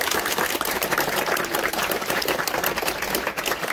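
Audience of schoolchildren clapping: dense, steady applause that eases slightly near the end.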